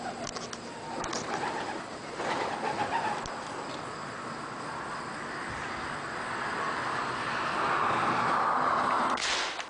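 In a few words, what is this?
air rifle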